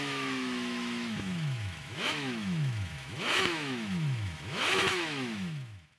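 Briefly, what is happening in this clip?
Suzuki GSX-S 1000's inline-four engine running through an SC-Project CR-T slip-on muffler, revved with the rear wheel spinning. The revs climb and hold, fall back.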